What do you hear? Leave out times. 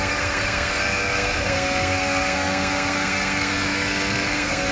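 IndyCar's onboard Chevrolet 2.2-litre twin-turbo V6 running at high, near-steady revs over a lap of the oval.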